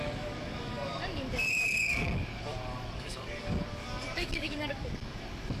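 Voices talking over the low rumble of a train creeping slowly into the platform. A single short, shrill whistle about one and a half seconds in.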